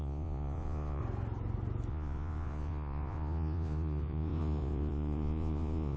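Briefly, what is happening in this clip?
Can-Am Ryker three-wheeler's engine running at low road speed, its note falling and rising a few times as the rider slows and turns, with wind and road noise.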